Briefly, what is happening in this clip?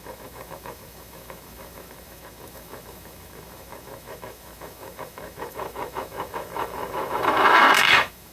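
Small metal spinning top (TEC Accessories Orbiter) spinning on a laminate countertop. Its faint rattle against the surface speeds up and grows louder as the top slows and wobbles.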